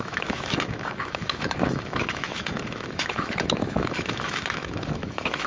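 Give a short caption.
Ice skate blades scraping and clattering over rough natural lake ice.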